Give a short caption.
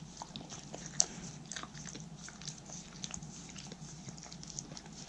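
Two Pembroke Welsh corgis faintly crunching and chewing apple pieces and licking the hands that feed them: many small scattered crunches and wet clicks.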